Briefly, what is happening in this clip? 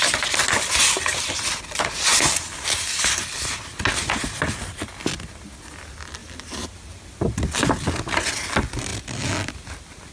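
A folded paper instruction leaflet being handled and unfolded: crackling paper rustle in irregular spells.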